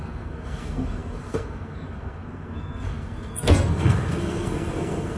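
A Bombardier Flexity tram standing at a stop with its drive quietly running. About two-thirds of the way in, the sliding passenger doors move with a loud clunk, followed by a rush of noise.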